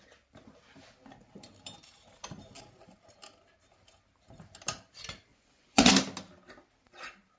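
Small metal objects clinking and knocking at irregular intervals as blacksmithing tools and stock are handled, with one louder, short metallic clatter about five and a half seconds in.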